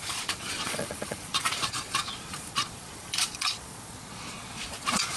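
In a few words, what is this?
hand tools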